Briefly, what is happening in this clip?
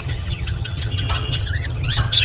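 Lutino budgerigars chattering and warbling, a running mix of short chirps and squawks, over a steady low hum.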